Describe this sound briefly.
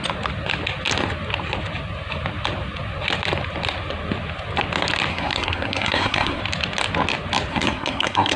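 Thin plastic air-bubble packaging crinkling faintly as it is handled and cut open with scissors, with many scattered sharp crackles and snips.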